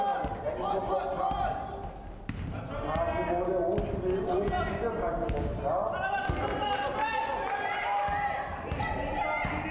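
A basketball being dribbled, bouncing on a hardwood gym floor, with players' voices calling out through much of it, the sound echoing in the large hall.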